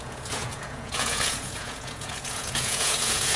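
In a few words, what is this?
plastic bag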